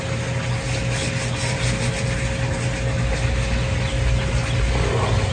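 Steady low background hum with a thin constant tone running through it; no distinct event stands out.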